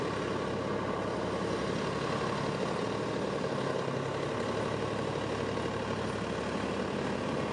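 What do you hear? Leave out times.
Farm tractor diesel engines running at low revs in a slow parade, a steady throbbing hum throughout.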